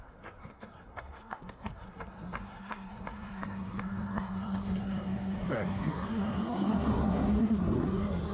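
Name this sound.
truck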